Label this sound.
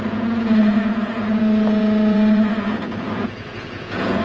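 truck engine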